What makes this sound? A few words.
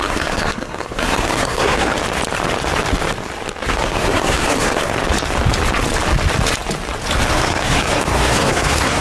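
rain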